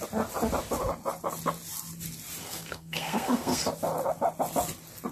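Domestic hens clucking at close range: a string of short clucks, with a brief lull about two seconds in.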